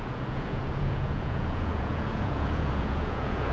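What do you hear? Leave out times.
City street traffic: a steady wash of passing vehicles.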